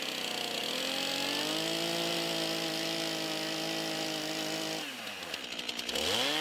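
Stihl two-stroke chainsaw cutting a notch into a debarked log at full throttle, then dropping to idle about four and a half seconds in and revving up and down once briefly near the end.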